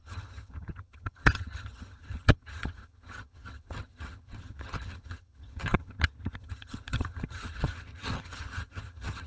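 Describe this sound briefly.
Handling noise from a small action camera being knocked about and rubbed in the snow: irregular sharp knocks and clicks.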